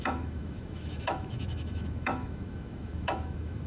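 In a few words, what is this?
clock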